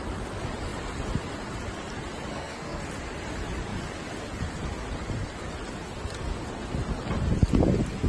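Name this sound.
wind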